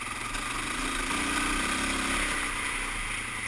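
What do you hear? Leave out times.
Suzuki DR-Z400S single-cylinder four-stroke engine running as the motorcycle is ridden, its pitch rising and falling a few times with the throttle.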